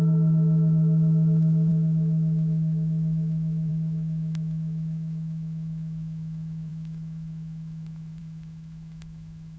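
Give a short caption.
The long, slowly fading ring of a single struck bell-like metal tone: a strong low hum under higher overtones that die away first.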